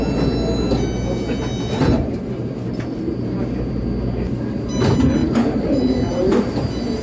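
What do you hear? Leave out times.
Taipei Metro train car rumbling as it brakes into a station.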